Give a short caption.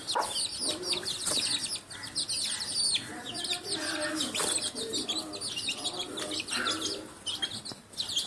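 Chickens: young chicks peeping constantly and high.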